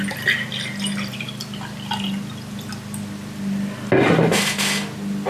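Water poured from a pitcher into a glass jar, trickling and dripping. There is a louder brief noise at about three and a half seconds in, with a steady low hum underneath.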